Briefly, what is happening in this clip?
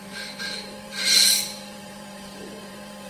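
Wood lathe running with a steady motor hum while a turning tool cuts a spinning walnut plate.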